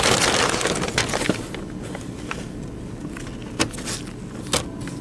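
Close handling noise: rustling for about a second, then a few scattered sharp clicks and taps.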